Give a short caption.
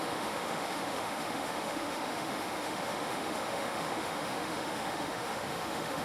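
Several diesel freight locomotives running as they approach at low speed, giving a steady, even noise with no horn or bell.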